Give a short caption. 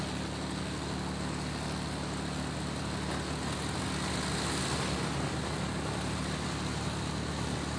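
Aircraft engines running steadily as the plane taxis.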